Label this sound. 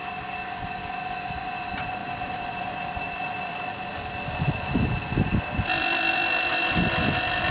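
crossing bell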